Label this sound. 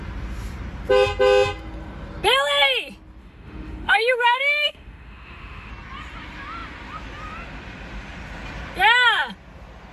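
car horn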